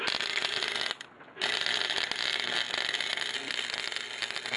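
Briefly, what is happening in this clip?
Wire-feed welder's arc crackling as a bead is laid on a steel clamp, in two runs.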